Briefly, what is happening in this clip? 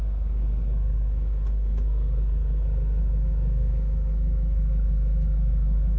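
Nissan Patrol Y61's 3.0-litre four-cylinder turbodiesel running steadily at low revs, heard from inside the cabin.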